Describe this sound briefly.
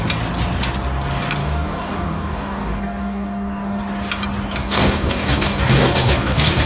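Front-loading washing machine spinning, its motor humming steadily under rapid knocking and rattling.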